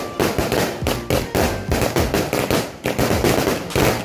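Fireworks going off in a rapid, irregular series of loud sharp bangs, a few each second.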